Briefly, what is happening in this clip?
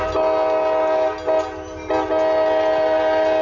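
EMD GP40-2 diesel locomotive sounding its horn.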